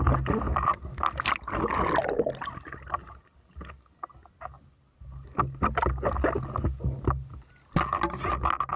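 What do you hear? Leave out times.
Water sloshing and churning around an underwater camera as it moves through shallow sea water, in three long bursts of crackling splashes.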